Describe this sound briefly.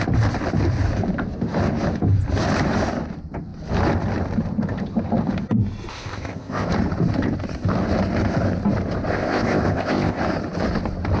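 Wind buffeting the microphone over the irregular crackle and rustle of a small boat's mainsail cloth being gathered by hand onto the wooden boom as the sail comes down.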